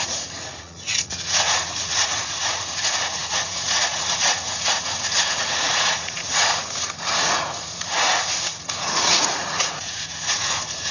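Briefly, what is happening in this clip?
Hands crushing and crumbling clumps of coarse, stony sand, the grains falling onto a sand-covered wooden slab: a continuous dense gritty crunching with a couple of short lulls.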